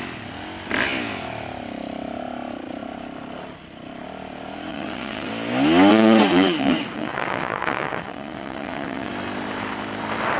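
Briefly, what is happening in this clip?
Dirt bike engine being ridden hard, its pitch climbing and falling with the throttle and gear changes.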